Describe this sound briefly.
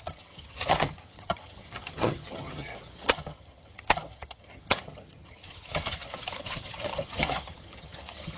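Crabs being shaken out of a monofilament fyke net into a plastic bucket, with irregular sharp clicks and knocks as the crabs and the net's wire hoops strike the bucket, and the mesh rustling.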